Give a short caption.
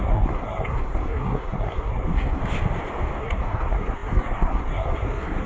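Wind blowing across the microphone: a low rushing noise that rises and falls in gusts.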